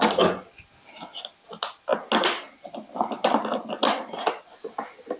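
The plastic side panel of a Honda portable generator being pressed back into place and its screw turned in with a screwdriver: a scattered series of light clicks, taps and scrapes.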